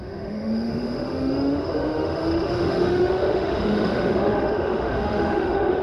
Soundscapes > Urban
Tram passing Recording 12
Trains, Rail, Tram